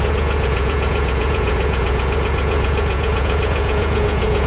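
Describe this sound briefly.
Fendt Farmer 2 DE vintage tractor's diesel engine running steadily while the tractor is driven, heard from the driver's seat.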